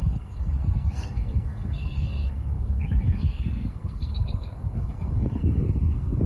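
A small bird calls in short chirps several times, about two, three and four seconds in, over a steady low outdoor rumble.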